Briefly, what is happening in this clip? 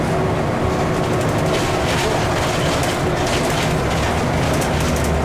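Scania N94UD bus under way, heard from inside the passenger saloon: the engine and driveline run with a steady low drone. The body and fittings keep up an irregular rattling and clattering.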